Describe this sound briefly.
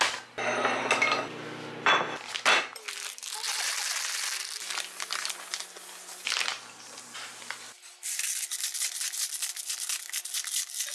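Plates and cutlery clinking and scraping as a meal is handled at a table, in several dense stretches.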